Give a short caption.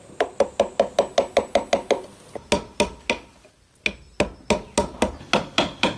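Hand tools working a block of wood: separate scraping strokes.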